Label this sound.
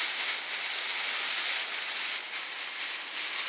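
rain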